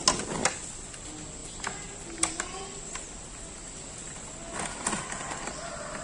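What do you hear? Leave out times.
A small screwdriver clicks and scrapes against a laptop's plastic bottom case as the screws are undone.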